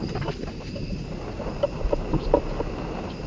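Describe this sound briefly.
Gas torch burning with a steady low hiss while a metal tool clicks and scrapes against the hot metal.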